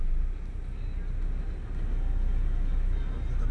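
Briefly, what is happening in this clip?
Vehicle engine running with a steady low rumble, heard from inside the cabin.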